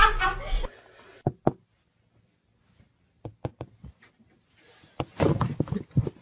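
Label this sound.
laughter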